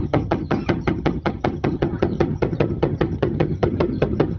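Shaman's dhyangro, a handled frame drum, beaten with a curved stick in a fast, even beat of about seven strokes a second.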